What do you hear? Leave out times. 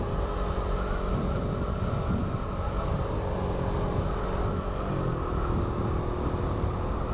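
Suzuki Satria F150 Fi's single-cylinder four-stroke engine running under way, its note rising slowly and dipping briefly a few times as the throttle changes, with wind rushing on the microphone.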